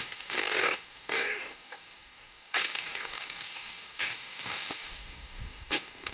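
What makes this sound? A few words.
frond chopping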